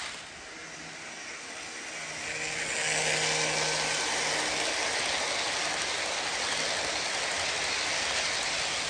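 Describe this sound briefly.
HO scale model Burlington Zephyr passenger train rolling along plastic-roadbed track, a steady rushing clatter of wheels on rail with a faint low motor hum.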